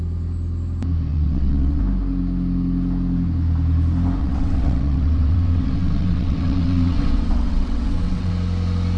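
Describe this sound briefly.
Honda Accord's engine running at low revs through an aftermarket exhaust as the car creeps forward, a deep low rumble whose pitch shifts a little.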